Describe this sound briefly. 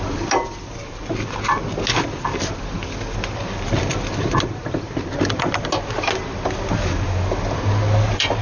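Scattered metallic clicks and clinks as a spanner fits onto the Citroen ZX front brake caliper's bolts and turns them in to tighten them, with a few sharper knocks, over a faint low hum.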